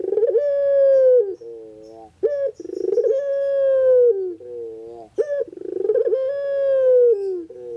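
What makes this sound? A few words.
dove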